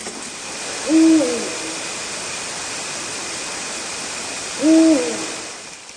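An owl hooting twice, about four seconds apart: each hoot is a single low note, held and then dropping off at the end, over a steady hiss.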